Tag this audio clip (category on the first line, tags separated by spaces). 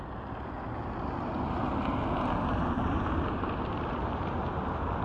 Soundscapes > Urban
car traffic vehicle